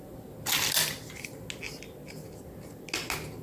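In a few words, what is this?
plastic toys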